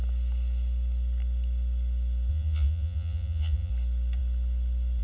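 Steady low electrical hum, like mains hum, with a few faint ticks.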